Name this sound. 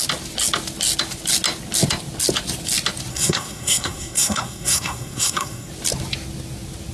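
ratchet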